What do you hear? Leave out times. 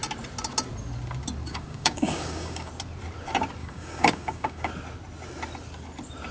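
Irregular small plastic clicks and knocks from a hand working blind inside a 2011 Chevy Traverse headlight housing, fumbling to twist a new LED bulb into its socket.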